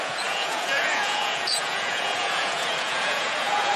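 Basketball arena ambience during an NBA game: an even crowd murmur with faint distant shouts and a brief high squeak about halfway through.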